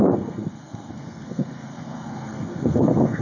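Nearby people's voices in short bursts at the start and again near the end, over a low, steady outdoor rumble.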